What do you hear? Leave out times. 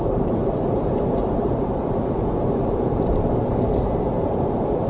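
Steady road and engine noise heard inside a car cruising on an expressway: an even low rumble of tyres and engine with a faint steady hum, no change in speed.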